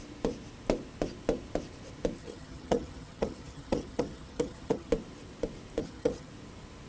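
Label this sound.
stylus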